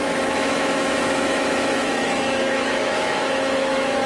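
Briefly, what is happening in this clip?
Accurpress 100-ton hydraulic press brake's electric motor and hydraulic pump running, a steady hum of several tones, with a few faint knocks.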